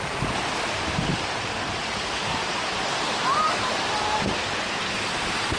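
Small waves washing onto a sand beach, with wind on the microphone, giving a steady rush. A seagull calls briefly about three and a half seconds in.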